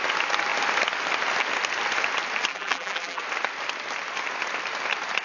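Audience applause: many hands clapping in a dense, steady patter that slowly eases off.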